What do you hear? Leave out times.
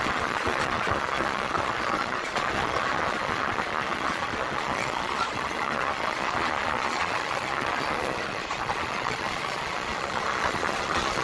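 Railway carriages of a commuter train rolling slowly into a station, wheels clicking over rail joints and points with a steady rumble.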